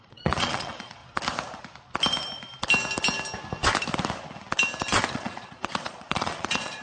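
Handgun shots fired one at a time in an irregular string, about ten in all, roughly one a second. After several of them a high metallic ring carries on as the steel plate targets are hit.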